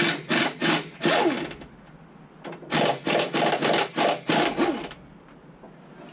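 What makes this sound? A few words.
power ratchet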